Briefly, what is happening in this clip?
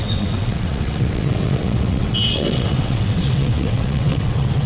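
City street traffic: a steady low rumble of passing vehicles.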